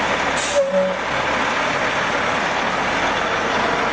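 A large vehicle's engine running steadily, with a brief squeal about a second in. The sound cuts off suddenly near the end.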